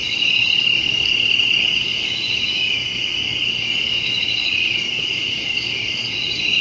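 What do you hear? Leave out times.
Night insect chorus.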